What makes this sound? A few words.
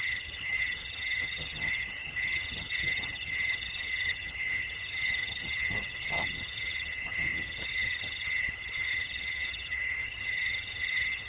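insects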